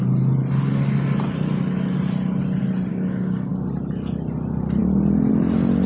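A motor vehicle's engine runs steadily off-screen, getting louder about four and a half seconds in as it draws nearer.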